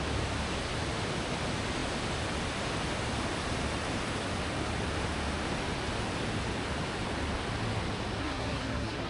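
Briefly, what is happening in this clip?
A fast, swollen mountain river rushing over boulders and rapids, a loud, steady roar of water.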